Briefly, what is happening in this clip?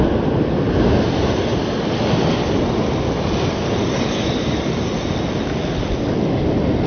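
Ocean surf breaking and washing over breakwall rocks: a steady rushing roar.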